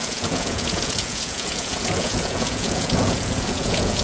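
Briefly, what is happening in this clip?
Steady rain falling on a concrete slab and muddy ground, a constant hiss.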